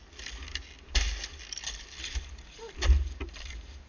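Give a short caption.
Boot footsteps crunching over frosty grass and the thin ice at the edge of a frozen puddle, in an uneven walking rhythm.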